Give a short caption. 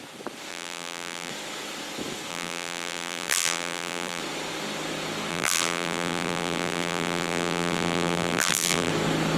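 Pneumatic nail gun firing nails through barn-wood siding into the studs.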